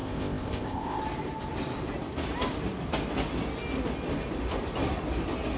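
Narrow-gauge park train running along the track, heard from an open-sided passenger coach behind its 4-4-0 replica steam locomotive: a steady rumble with the clickety-clack of wheels on the rails. There are a few sharp clicks near the middle and a faint brief squeal about half a second in.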